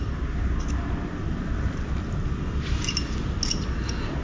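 A few faint clicks of steel plate-bending irons working a small reconstruction plate by hand, most of them about three seconds in, over a steady low hum.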